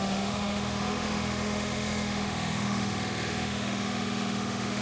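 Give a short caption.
Lifted mud truck's engine revved hard and held at high revs while its tyres spin through the mud.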